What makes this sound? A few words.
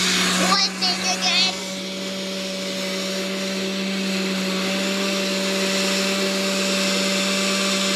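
blender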